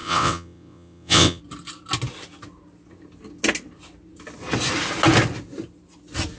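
Handling noise from a plastic solar camp-light charging unit and its LED bulb cables: a few sharp clicks and knocks, and a longer rustling scrape a little past halfway as the unit is gripped and moved.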